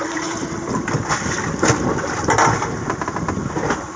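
Sea water splashing and sloshing against a sailboat's hull and swim ladder, with irregular splashes and a louder splash about two and a half seconds in. A faint steady hum runs underneath.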